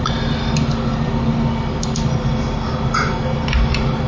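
A handful of sparse clicks from a computer mouse and keyboard, about six over a few seconds, over a steady low electrical hum.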